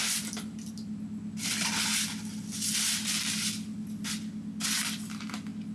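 Wig box packaging rustling as hands rummage through it and pull out a paper insert, in about four short bursts.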